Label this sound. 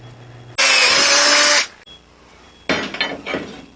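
drill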